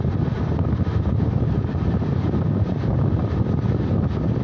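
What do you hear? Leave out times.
Wind buffeting the microphone of a phone held out of a moving train's window, over the steady running noise of the train, with a faint steady high whine.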